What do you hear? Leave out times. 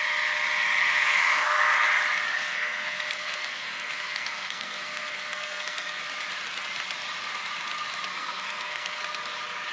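HO-scale model electric trains running on track.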